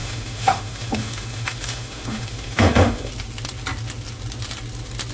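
Fried rice with crab paste sizzling in a pan as it is stirred, a utensil scraping and clicking against the pan, with two loud knocks about two and a half seconds in.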